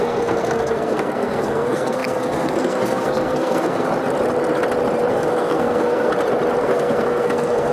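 Sound of a sugar-railway train ride sped up eight times: the train's running noise becomes a rapid mechanical chatter under one steady hum, which dips in pitch briefly a second or so in and then returns.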